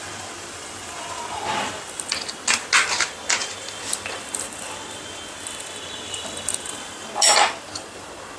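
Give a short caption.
Irregular clinks and clacks of ice cubes being pushed out of a silicone ice cube tray and dropping onto a ceramic plate.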